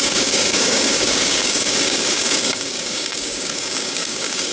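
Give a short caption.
Beef and squid sizzling steadily in a foil-lined frying pan on a portable gas stove, with a few light clicks.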